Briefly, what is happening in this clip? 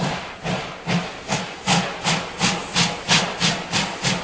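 Steam locomotive working hard with a passenger train, its exhaust beats growing louder and faster as it approaches.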